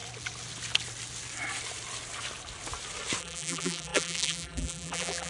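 Wet squelching and sticky smacks of hands kneading chicken drumsticks in a thick marinade, a string of short irregular clicks and squishes.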